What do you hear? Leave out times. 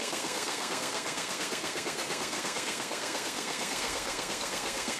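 Kaman K-MAX intermeshing twin-rotor helicopter at takeoff power during its hover check and lift-off: a loud, rapid, evenly spaced rotor-blade chop, with a thin steady whine above it.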